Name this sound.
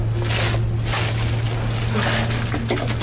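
rustling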